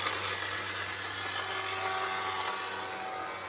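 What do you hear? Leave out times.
Four-sided planer running with a steady motor hum.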